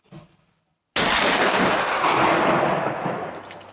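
A single shotgun shot from an over-under shotgun at a clay target, followed by a long rolling echo that fades away over about two and a half seconds.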